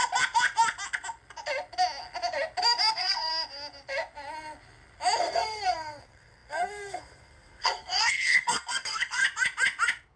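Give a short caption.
A woman laughing hard in several high-pitched fits, with short pauses between them.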